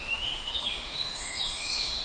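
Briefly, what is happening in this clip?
Woodland ambience: small birds chirping and calling at irregular intervals over a faint steady hiss.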